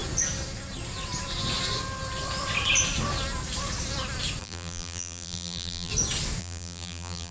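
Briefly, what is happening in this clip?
Insects trilling in a steady, rapidly pulsing high drone that drops out briefly a few times, with scattered short high chirps and a few sharp clicks.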